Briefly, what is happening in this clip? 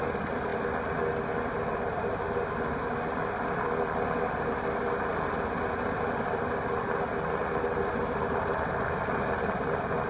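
UH-60 Black Hawk helicopter holding a steady hover during a hoist rescue: a continuous, even rotor and turbine engine noise.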